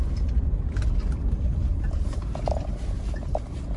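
Toyota 4Runner driving slowly over a rough dirt track, heard from inside the cabin: a steady low rumble of engine and tyres, with a few light knocks and rattles from the cab.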